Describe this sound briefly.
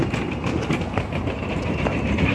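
A vehicle passing by.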